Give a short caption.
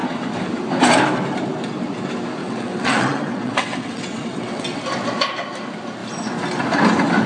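Cat log-loading excavator at work on a ship's deck: its diesel engine and hydraulics run throughout.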